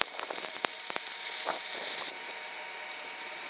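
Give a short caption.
Wire-feed welding arc crackling and spitting steadily as a bead is run joining a steel base plate to a square steel tube column.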